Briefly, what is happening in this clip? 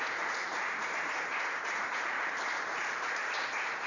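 Audience applauding.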